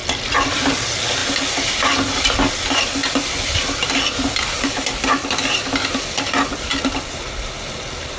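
A steel spatula stirring and scraping onions, potatoes and tomato that sizzle in oil and ghee in a pressure cooker pot. The scraping strokes stop a little over two-thirds of the way through and the sizzle goes on, with a dull knock near the end.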